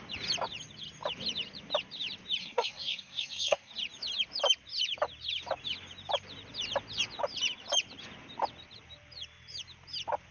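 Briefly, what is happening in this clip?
Newly hatched chicks peeping continuously, many at once in a rapid stream of high chirps, while the mother hen, a broody desi hen, clucks.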